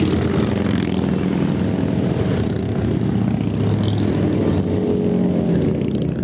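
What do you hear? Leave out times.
A procession of cruiser and touring motorcycles riding past one after another, their engines running in a continuous low drone that swells several times as nearer bikes go by.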